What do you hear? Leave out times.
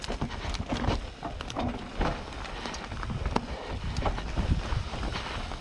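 Mountain bike riding down a rough dirt forest singletrack: tyres rolling over dirt, roots and stones, with frequent irregular clicks and knocks from the bike rattling over the bumps.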